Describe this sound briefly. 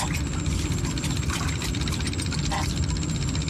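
Small boat engine running steadily at low revs, with scattered short knocks and taps on top.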